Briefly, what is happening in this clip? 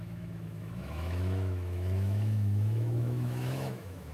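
Jeep Cherokee XJ engine revving hard as it drives through a deep mud hole. It builds up and holds.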